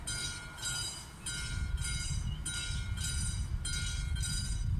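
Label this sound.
crossing bell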